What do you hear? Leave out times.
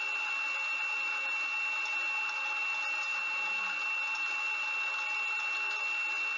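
A few metal clinks of a wrench on the spindle's collet nut.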